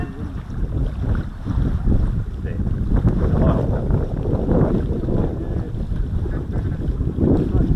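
Wind buffeting the microphone in a gusty, uneven rumble, with faint voices in the background.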